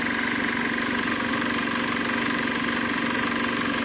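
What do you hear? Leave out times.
A steady, unchanging mechanical hum, like a motor running, with a few constant tones and a noisy hiss behind them.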